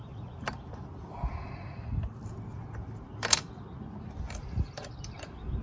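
Irregular light metallic clicks and taps of hand tools and parts while a Tecumseh lawnmower engine's carburetor is being unbolted. The sharpest click comes a little past halfway, with a few more near the end.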